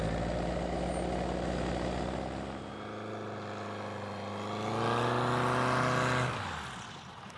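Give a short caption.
Light bush plane's piston engine and propeller running at changing throttle.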